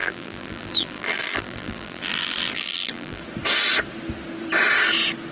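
Barn owl nestlings giving harsh, breathy hissing calls, the food-begging 'snoring' of young barn owls, repeated about six times in short bursts of under half a second each.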